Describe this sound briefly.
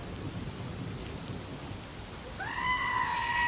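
Thunder rumbling and fading off.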